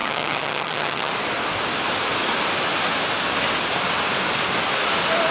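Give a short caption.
Waterfall and the rocky mountain stream below it, water rushing steadily over and between boulders.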